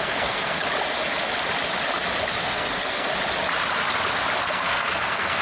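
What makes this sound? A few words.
waterfall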